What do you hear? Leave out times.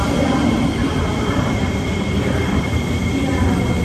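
SMRT C751B electric metro train standing at the platform, humming steadily with a thin, steady high whine over it, and faint voices in the background.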